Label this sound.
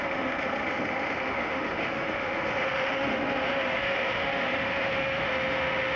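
excavator engine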